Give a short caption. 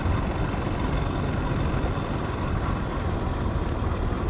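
Vehicle engine and road noise while travelling.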